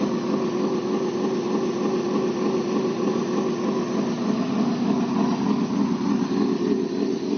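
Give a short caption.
1984 Range Rover's V8 petrol engine running steadily, having just been started for the first time in four years.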